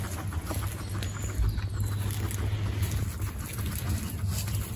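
Guinea pigs on hay and straw: faint small ticks and rustles over a steady low hum.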